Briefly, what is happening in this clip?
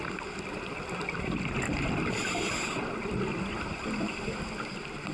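Underwater recording of scuba diving.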